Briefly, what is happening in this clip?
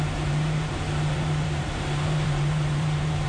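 Outboard motor on a Regal cruiser running steadily at speed, a constant low drone heard from the helm, with a steady rush of wind and water noise.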